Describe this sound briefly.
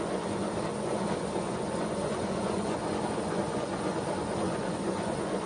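Steady, even rushing noise with no clear pitch.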